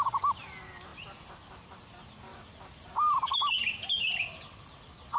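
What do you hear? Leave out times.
Zebra doves cooing.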